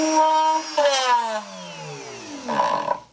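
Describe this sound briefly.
Dremel rotary tool running at high speed in a hobby drill-press stand, with a spiral RotoZip-style cutting bit boring into wood; its whine wavers and dips as the bit bites.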